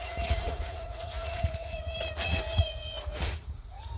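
A faint, thin, high-pitched whine like a tiny squeaky voice, held on one note for about three seconds with a short rise and fall in pitch near its end, then a brief rising-falling squeak right at the end. It is presented as the voice of a goblin inside a little toy house.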